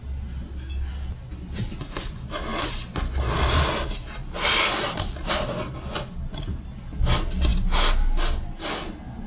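A ceramic plate being turned by hand on a table: short rubbing scrapes with scattered light clicks and knocks.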